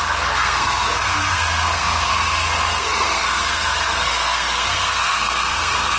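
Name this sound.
hair dryer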